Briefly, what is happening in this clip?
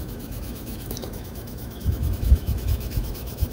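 Fine 6000-grit wet sandpaper rubbing across the clear-coated plastic body of a scale model car in short side-to-side strokes, in two spells of scuffing.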